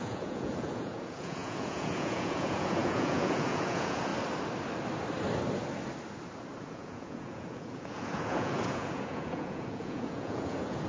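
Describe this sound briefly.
Small ocean waves breaking and washing up onto a sandy beach.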